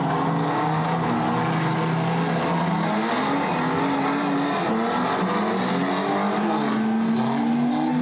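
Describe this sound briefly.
Several old banger car engines revving together, their pitches rising and falling over one another as the cars drive and ram about the track.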